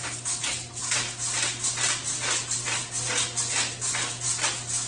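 Hand-turned pepper grinder cracking peppercorns into a pot, a rhythmic grinding crunch at about three to four turns a second.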